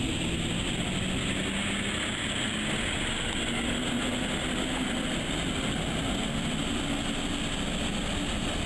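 Diesel shunting locomotive running steadily as it passes close by, a loud even engine noise with a faint wavering hum.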